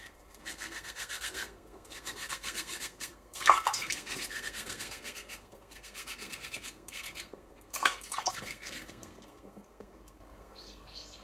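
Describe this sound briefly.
Raw taro corms being scrubbed and peeled by hand over a steel sink: rough rubbing and scraping strokes.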